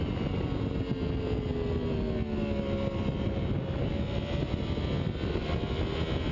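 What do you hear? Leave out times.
2009 Yamaha R1 crossplane inline-four sportbike engine heard from on board at track speed. Its pitch rises and falls in long sweeps as the rider accelerates and rolls off, over a steady rush of wind.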